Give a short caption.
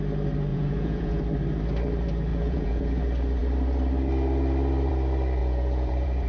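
A vehicle's engine running steadily while driving over a rough, rocky track, picked up close from the rear bumper.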